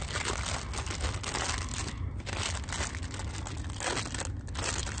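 Plastic food packaging crinkling and rustling in irregular bursts as it is handled, with a steady low rumble underneath.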